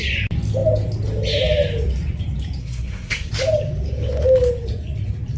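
A dove cooing twice, each call about a second long, over faint water running out of a front-loading washing machine's lowered drain hose.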